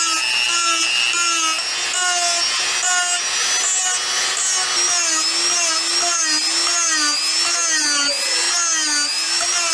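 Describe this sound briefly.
Small electric power tool running on wood, a steady motor whine under a rasping noise.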